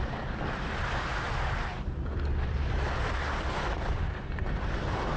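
Skis scraping across hard-packed snow through a series of turns, swelling and easing about every two seconds, with wind rumbling on the microphone.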